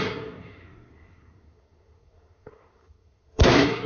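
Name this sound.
rifle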